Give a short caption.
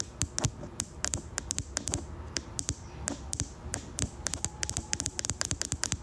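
Long fingernails tapping on a phone's touchscreen, as in typing a message.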